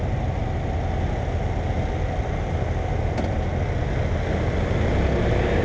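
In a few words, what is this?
motorcycle engine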